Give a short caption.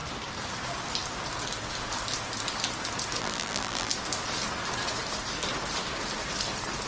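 Steady rain falling on surfaces.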